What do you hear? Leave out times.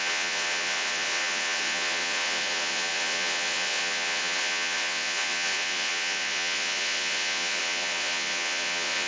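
Quicksilver MX ultralight's two-stroke engine and pusher propeller running at a steady cruise in flight, heard from the open seat.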